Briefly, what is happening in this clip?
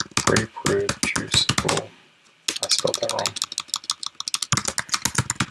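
Typing on a computer keyboard: rapid runs of keystrokes in bursts, with short pauses between them.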